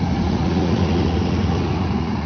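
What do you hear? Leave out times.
Transit bus's Caterpillar C9 diesel engine pulling away and fading into steady city street traffic of passing cars.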